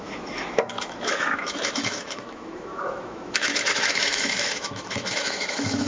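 Industrial sewing machine stitching a seam through thin fabric: a few sharp clicks first, then the machine runs steadily from about halfway through for about three seconds.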